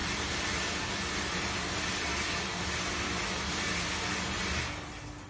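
Moyer Diebel 1000HT commercial dishwasher running: a steady rush of water spray and pump noise over a low hum, which stops abruptly about four and a half seconds in.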